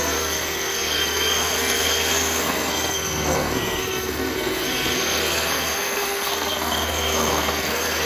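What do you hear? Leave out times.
Electric hand mixer running steadily at speed, its beaters whipping cake batter in a stainless steel bowl, a motor whine over a dense whirring churn.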